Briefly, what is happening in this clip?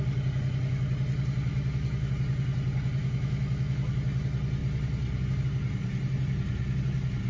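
Aero Commander L-26B's twin piston engines and propellers running at low taxi power, heard from inside the cockpit as a loud, steady low drone with an uneven throb underneath.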